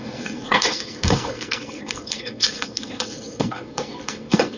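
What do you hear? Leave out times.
Trading cards and their plastic packaging being handled on a table: soft crinkling and shuffling with scattered sharp clicks and taps, a few of them louder.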